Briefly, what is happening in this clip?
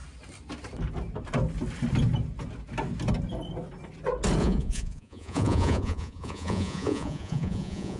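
Knocks and clunks from a Tata truck's cab door and fittings as someone climbs in and works the door and its window crank.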